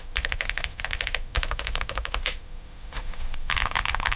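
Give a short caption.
Typing on an Owlab Spring Alice-layout mechanical keyboard with lubed C3 Banana Split linear switches, an FR4 plate and GMK keycaps: fast runs of key clacks in bursts, broken by a few brief pauses.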